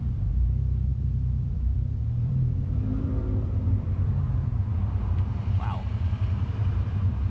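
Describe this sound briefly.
Toyota 4Runner's exhaust through a newly fitted MagnaFlow aftermarket muffler, a low, throaty rumble heard from inside the cabin with the windows down while the truck drives at low revs, swelling and easing as the throttle changes.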